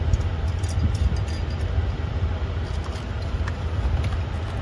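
Steady low rumble in the background, with light scattered clicks and taps as a metal storage-frame bracket and its screw are handled and positioned by hand.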